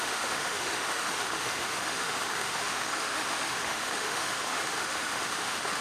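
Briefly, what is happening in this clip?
Steady rain falling, an even hiss of many fine drops with no single loud event.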